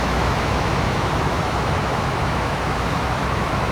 公舘村, Lüdao Township - On the coast
On the coast, Sound of the waves
Zoom H2n MS+XY
Taitung County, Taiwan, 31 October, 07:49